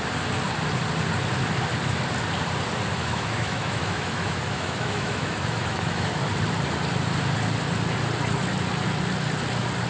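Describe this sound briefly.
Steady running and splashing water of a koi pond, with a few faint clicks.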